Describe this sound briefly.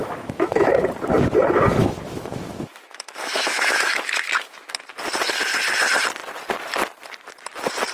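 Rapala hand ice auger being cranked into lake ice, crunching and scraping.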